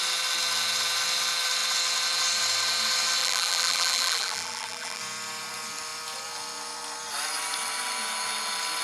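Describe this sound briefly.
Two small electric motors (knock-off Lego L motors) whining steadily as they drive a toy RC boat's paddle wheels, with the paddles splashing water.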